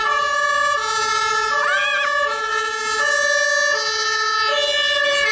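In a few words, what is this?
ambulance siren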